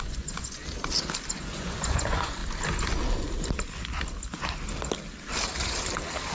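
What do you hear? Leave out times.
Rustling of grass and leaves with many scattered short clicks and taps, as of someone shifting through bankside vegetation handling a gun.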